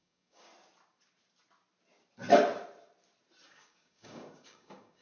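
Potbellied pig giving one short, loud bark about halfway in, with a few fainter short sounds before and after it.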